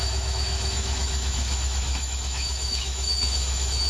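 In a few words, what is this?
diesel locomotive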